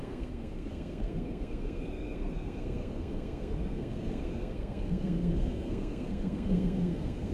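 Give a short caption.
Wind rushing and buffeting over an action camera's microphone in flight under a tandem paraglider, a steady low rumble with brief gusts.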